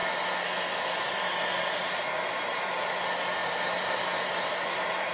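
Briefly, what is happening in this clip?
Handheld craft heat tool running steadily, blowing hot air with a constant motor hum, drying crackle medium and paint to speed up the crackling.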